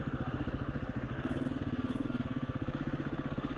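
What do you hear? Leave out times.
KTM 350 EXC-F single-cylinder four-stroke trail bike engine running steadily along the lane.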